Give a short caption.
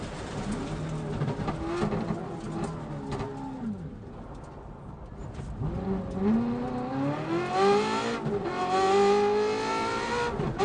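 Ferrari V8 in a Subaru Impreza rally car driven hard, its pitch rising and falling as it revs up and comes off the throttle.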